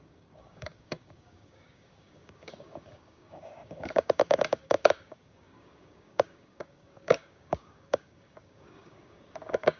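Sharp clicks and taps of something being handled: a quick rattling run of clicks about four seconds in, then single clicks every half second or so, and a short cluster near the end.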